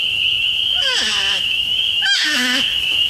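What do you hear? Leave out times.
Porcupine in a tree screaming in a long series of cries, which the uploader takes for the noise it makes while masturbating.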